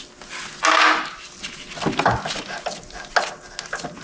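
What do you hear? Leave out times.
Scattered metallic clicks, clinks and rattles of a hex-bit ratchet and a motorcycle's front brake caliper being handled as the caliper bolts are undone and the caliper is worked loose from the disc.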